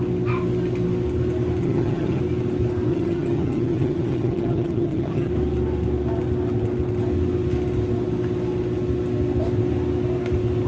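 Steady machine hum with one constant tone and a low rumble under it, with a few faint clicks near the end.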